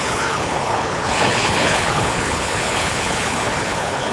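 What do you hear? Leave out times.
Heavy shore-break waves breaking and washing up the beach.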